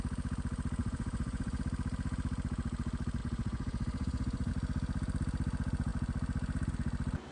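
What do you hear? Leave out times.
Beta Alp 200's air-cooled single-cylinder four-stroke engine running steadily as the motorcycle is ridden, heard from on the bike.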